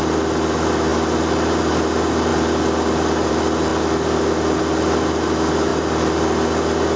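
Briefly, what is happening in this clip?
Cessna 172 piston engine and propeller running steadily, heard from inside the cabin as a constant droning hum with a steady rushing noise underneath.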